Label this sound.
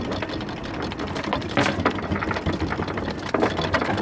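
anchor windlass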